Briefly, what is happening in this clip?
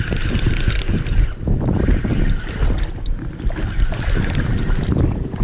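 Heavy wind buffeting the camera's built-in microphone as a low rumble, with clicks and whirring from a Penn spinning reel being cranked against a hooked fish.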